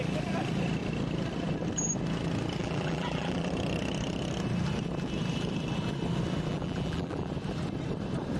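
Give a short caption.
Motorcycle engines running steadily with wind buffeting the microphone, while riders and onlookers shout and whoop throughout.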